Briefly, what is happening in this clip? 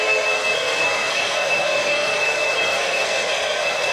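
Lionel O-gauge Pennsylvania Railroad S2 steam turbine model running past, with a steady turbine whine and a high steady tone.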